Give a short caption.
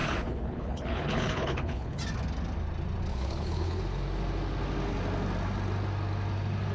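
UTB Universal U650 tractor's four-cylinder diesel engine running steadily under load while ploughing, heard from inside the cab.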